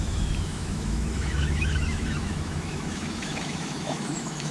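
Bow-mounted electric trolling motor humming steadily, cutting out about three seconds in, over faint water lapping at the hull.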